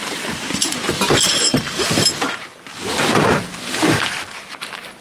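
Knocks and swishes of camping gear being handled, with a brief metallic ring about a second in; the loudest swish comes about three seconds in.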